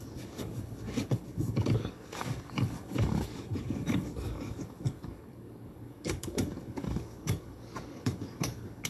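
Irregular light clicks and taps of plastic dashboard trim being handled, a dozen or so scattered through the stretch with short gaps between them.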